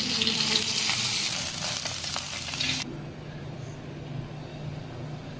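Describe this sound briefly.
Pandan-leaf-wrapped prawn parcels shallow-frying in hot oil.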